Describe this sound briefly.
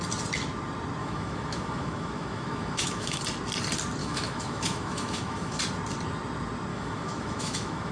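Scattered light clicks and clinks of paper clips and the rustle of paper cutouts as a battery-powered nail electromagnet picks them up and drops them into a plastic basket, in irregular clusters over a steady hum.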